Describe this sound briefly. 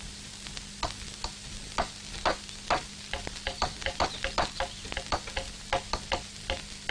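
Hammer strikes on wood, in short runs of three to five blows.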